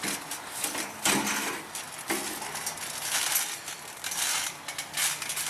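Thumbtacks scattered over a trampoline mat rattling and crunching as wrestlers move and scramble on it, in a string of short, sharp bursts.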